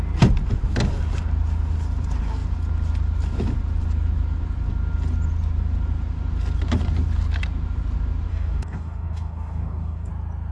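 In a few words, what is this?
engine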